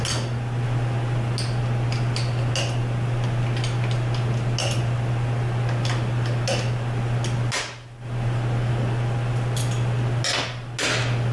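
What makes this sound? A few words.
hand tools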